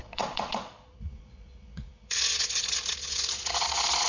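A few sharp clicks, then from about two seconds in a steady rushing rattle of hard wax beads pouring from a jar into the metal pot of an electric wax warmer.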